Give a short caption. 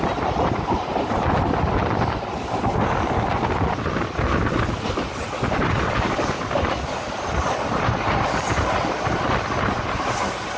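Mumbai suburban local train running at speed, heard from on board: steady rolling noise with wheels clattering over rail joints.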